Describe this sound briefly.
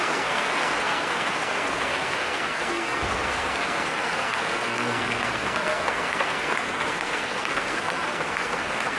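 Concert-hall audience applauding steadily, with orchestra members joining in.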